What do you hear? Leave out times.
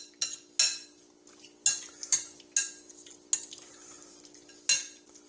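Metal spoon clinking against a glass bowl as sliced cucumbers are stirred and tossed in their dressing: about a dozen sharp, ringing clinks at an uneven pace, with short pauses.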